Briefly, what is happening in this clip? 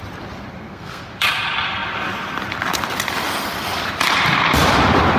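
Ice hockey drill in an echoing indoor rink.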